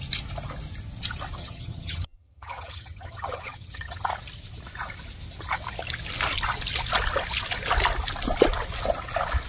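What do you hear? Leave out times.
Bare feet splashing and sloshing through shallow water and mud, step after step.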